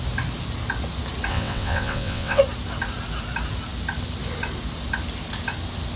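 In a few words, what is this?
ticking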